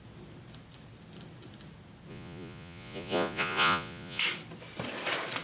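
Small hand tools clatter down onto a wooden workbench, with several sharp knocks about three and a half to four and a half seconds in, then a short scrape as a stereo microscope is slid across the desk into place. Before that only faint ticks of delicate work with tweezers.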